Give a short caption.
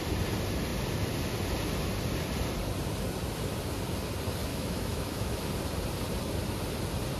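Whitewater rushing over and between boulders in a river cascade, a loud, steady rush of water that doesn't change.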